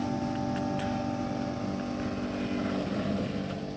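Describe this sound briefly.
Yamaha Exciter 150's single-cylinder four-stroke engine idling steadily.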